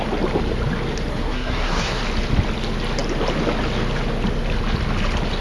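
Boat ambience: a steady low mechanical hum with wind noise on the microphone, and a light knock a little before the middle.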